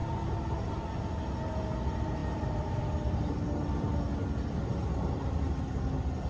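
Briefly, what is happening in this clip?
Kawasaki C151 metro train heard from inside the car while running: a steady rumble of wheels on the track, with thin electric motor whines that fall slowly in pitch as the train slows.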